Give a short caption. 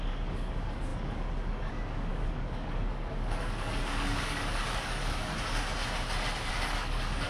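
Hong Kong double-deck electric tram running along its street tracks, heard from on board: a steady rumble of wheels on rail and motor.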